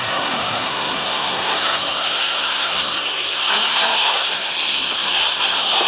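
Angle grinder cutting through a thin stainless-steel washing-machine drum, a steady grinding noise that stops partway through. Later come a few knocks of the cut metal drum being handled.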